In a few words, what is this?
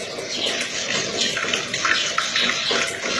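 water tap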